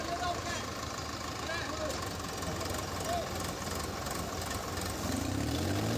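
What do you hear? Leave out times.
Diesel farm tractor engines idling.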